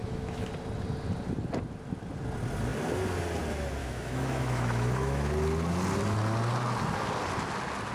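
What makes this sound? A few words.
car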